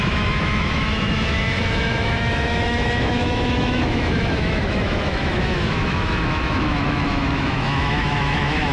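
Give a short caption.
IAME KA100 100cc two-stroke kart engine running at racing speed: its pitch climbs along the straights and drops off into the corners, several times over.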